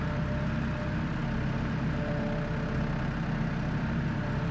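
Massey Ferguson 2860E compact tractor's diesel engine running steadily while its hydrostatic transmission is worked through the treadle pedal.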